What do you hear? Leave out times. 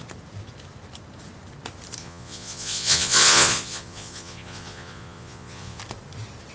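Plastic trading-card pack wrappers being torn open and crinkled, in a few short bursts of tearing and rustling with quiet gaps between.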